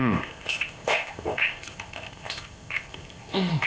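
Close-miked eating sounds: chewing, with small mouth smacks and short sharp ticks scattered through. A short falling hum from a voice comes at the start, and another comes near the end.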